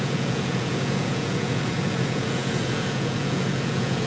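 Steady hiss and rumble of a stainless steel pot of water heating on a gas hob, just starting to bubble.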